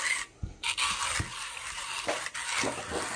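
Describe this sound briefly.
1Zpresso hand coffee grinder crunching whole coffee beans as its crank is turned, in long stretches with two brief breaks.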